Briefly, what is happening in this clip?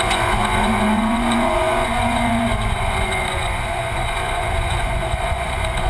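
Ferrari 458 Challenge's 4.5-litre V8 racing engine heard from inside the cabin, pulling hard with its note rising through the gears and falling back on braking and downshifts, several times over.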